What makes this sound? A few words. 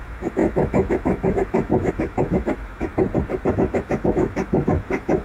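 pen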